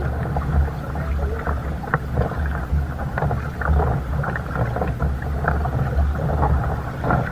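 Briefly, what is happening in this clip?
Kayak paddle blades dipping and splashing in calm sea water, stroke after stroke, with water washing along the hull of a sit-on-top kayak.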